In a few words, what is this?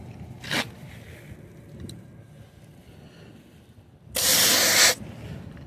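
tire valve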